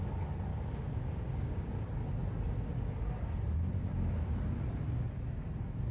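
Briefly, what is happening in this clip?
Busy city street at night: a steady rumble of passing traffic with people's voices in the background and a few brief sharp knocks.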